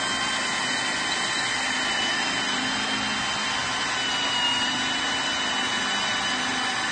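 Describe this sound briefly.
Milwaukee M18 Fuel cordless hammer drill running a Hole Dozer bi-metal hole saw through a wooden board. The motor whines steadily over a continuous cutting noise.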